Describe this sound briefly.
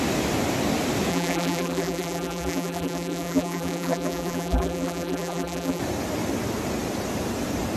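Fast-flowing muddy floodwater rushing, a steady loud wash of water noise.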